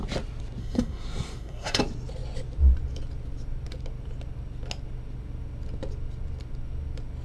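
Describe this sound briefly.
Trading cards in rigid plastic toploaders being handled and set down on a table: scattered light plastic clicks and rubbing.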